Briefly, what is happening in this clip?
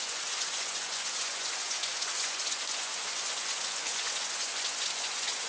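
Steady rain: an even hiss made of countless small drop hits.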